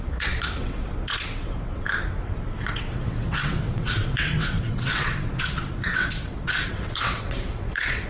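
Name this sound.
clicks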